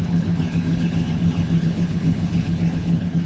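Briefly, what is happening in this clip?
1968 Chevevelle Malibu engine idling steadily, heard from inside the car's cabin.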